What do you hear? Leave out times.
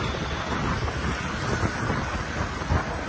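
Steady rush of wind on the microphone of a moving bicycle, with motor traffic passing on the road.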